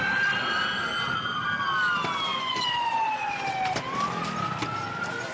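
Police car siren wailing: one pitched tone that falls slowly over a couple of seconds and then climbs again near the end.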